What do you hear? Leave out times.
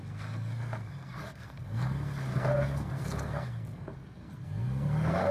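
Toyota Tacoma pickup's engine revving in short throttle pulses while crawling up a rocky hill climb.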